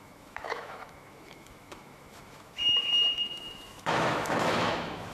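Silicone spatula scraping thick cake batter out of a glass mixing bowl and into an aluminium cake tin. There are a few light taps, then a high squeak lasting about a second, then a louder rushing scrape near the end as the batter is pushed and spread in the tin.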